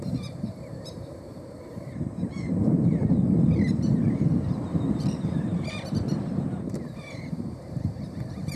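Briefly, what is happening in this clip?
Several small songbirds chirping and calling in short, scattered notes over a low wind rumble on the microphone.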